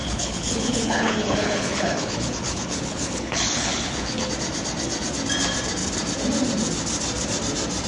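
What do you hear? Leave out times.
Charcoal stick rubbing and scratching faintly across drawing paper as dark shading is laid in.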